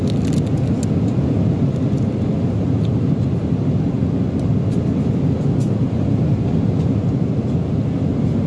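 Airliner cabin noise in flight: a steady low rush of engine and airflow. Faint crinkles of a plastic sauce packet being handled come through, mostly in the first second.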